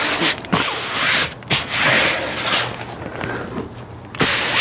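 Heavy canvas seat-back cover rustling and rubbing against the seat as it is pulled on and smoothed down by hand, in several long swishing strokes that drop away briefly about three seconds in.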